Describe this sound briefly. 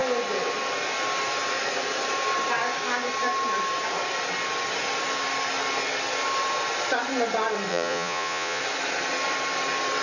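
Handheld hair dryer running continuously while blow-drying hair: a steady rush of air with a constant high whine.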